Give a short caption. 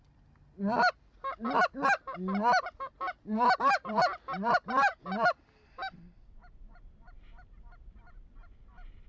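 Canada goose call blown by a hunter: rapid runs of short honks and clucks in quick bursts, calling to incoming geese.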